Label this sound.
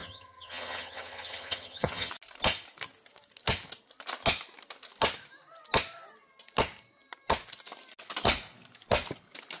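wood chopping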